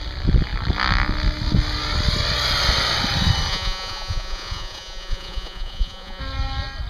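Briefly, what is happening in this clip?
Electric radio-controlled helicopter, a Mikado Logo 600 SE, flying aerobatics overhead: the whine of its rotors and motor glides up and down in pitch as it swoops and passes.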